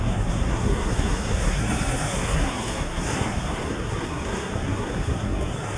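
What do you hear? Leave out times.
Whitewater rushing and churning around a kayak running a river rapid, heard close on the kayak camera's microphone with a low rumble.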